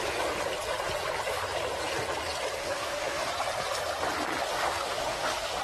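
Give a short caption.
Shallow creek flowing over stones and gravel: a faint, steady trickle of running water.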